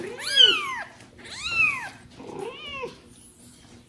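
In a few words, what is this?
kitten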